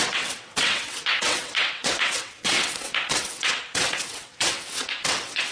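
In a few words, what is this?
percussion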